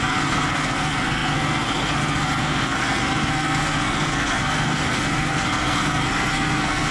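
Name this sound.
drilling rig engine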